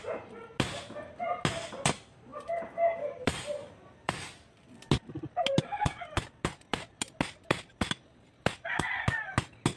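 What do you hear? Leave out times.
Hand hammer striking a red-hot steel blade on an anvil.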